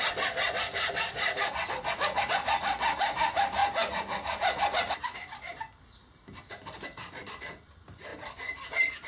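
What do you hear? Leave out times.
Hand saw cutting a small wooden knife-handle block clamped in a bench vise, with quick, steady back-and-forth strokes.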